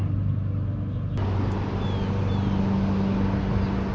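Jon boat's outboard motor running steadily at low trolling speed, a low even hum, with the hiss of wind and water around the boat growing louder about a second in.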